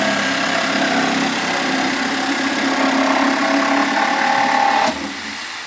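Electric jigsaw cutting through plywood, its motor and blade running steadily and loudly. About five seconds in it drops off and winds down as the cut is finished.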